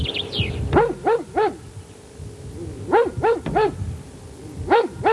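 A large Tornjak livestock guardian dog barking deeply in three runs of three quick barks, a second or more apart.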